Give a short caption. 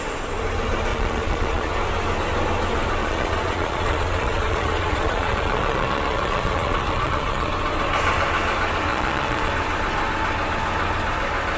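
Fish frying in hot oil in a wok, a steady sizzle, over the continuous low hum of a boat's engine.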